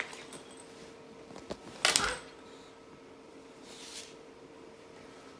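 Rustling and light knocks of a fabric shopping bag being flapped and handled by a baby, with a louder crackling rustle a little over one and a half seconds in and a softer rustle near the end.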